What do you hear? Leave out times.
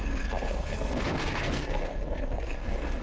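Dog scooter rolling fast over a bumpy dirt track, its wheels and frame rattling and knocking, with steady wind rumble on the handlebar microphone.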